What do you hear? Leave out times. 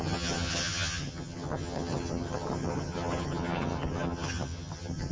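Heavy wind rush on the microphone of a phone carried downhill at speed, mixed with the scrape of sliding over snow.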